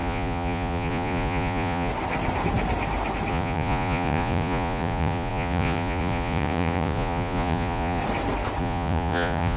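Soft scratching of a colored pencil shading on paper, with a faint steady hum underneath. A brief, louder handling sound comes near the end.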